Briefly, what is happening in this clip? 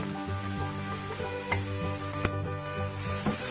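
Eel pieces sizzling loudly in hot oil and chili curry paste in a wok as they are tipped in and stir-fried, with a few sharp clicks of the metal spatula against the wok.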